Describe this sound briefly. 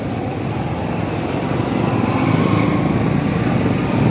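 Outdoor road noise.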